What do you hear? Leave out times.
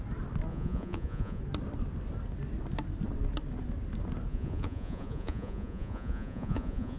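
A car passes along the cobbled street.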